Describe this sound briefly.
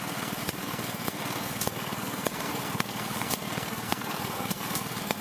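Small gas engine of an antique engine-driven wringer washing machine running steadily with a fast, even popping.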